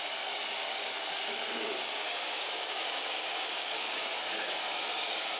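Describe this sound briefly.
Fuji ground firework fountain spraying sparks with a steady rushing hiss that grows gradually louder as the fountain builds up in height.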